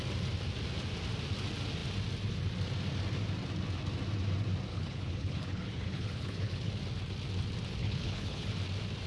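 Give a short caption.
Torrential rain falling hard and steadily on a car's roof and windscreen, heard inside the cabin, over a steady low rumble of the car's engine and tyres on the wet road.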